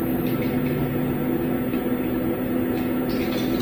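Steady low hum of background room noise with one constant low tone and no distinct events.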